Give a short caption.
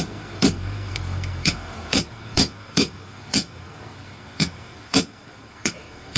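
Metal pipe driven down over a ceiling fan motor shaft to seat a ball bearing onto the shaft and stator.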